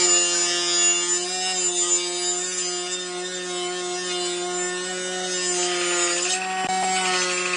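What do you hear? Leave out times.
Table saw running and ripping a wooden board into strips: a steady motor hum that wavers slightly as the blade cuts, under a rasping cutting noise.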